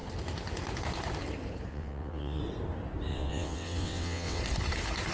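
Two bursts of rapid, even tapping, each lasting a second or more, over a low wind rumble, with a few faint bird chirps between them.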